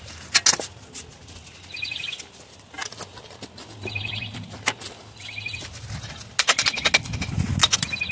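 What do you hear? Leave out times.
Scattered knocks and clicks.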